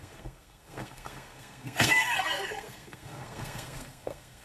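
A brief, loud, high-pitched vocal call about two seconds in, rising then falling in pitch, over faint rustling.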